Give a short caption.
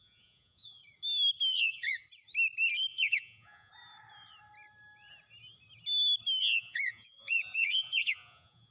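Oriental magpie-robin singing.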